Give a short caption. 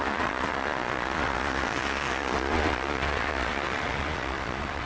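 Street traffic noise, with one motor vehicle passing close by.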